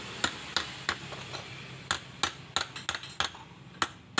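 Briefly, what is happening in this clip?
Electric angle grinder whining steadily and grinding into a steel pipe, turning harsh and louder each time the disc bites.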